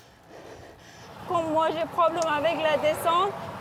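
A woman speaking French, starting about one and a half seconds in after a short stretch of quiet background.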